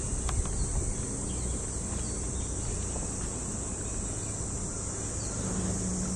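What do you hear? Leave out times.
A chorus of cicadas singing in a steady, high-pitched buzz.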